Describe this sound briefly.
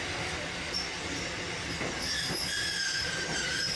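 Running sound of a Kotoden 1080 series electric train (ex-Keikyu 1000 series): a steady rumble with wheels knocking over rail joints at uneven intervals.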